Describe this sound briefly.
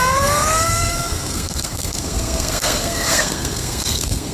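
Wind and road noise from a moving bicycle, with frequent rattling clicks from the bike.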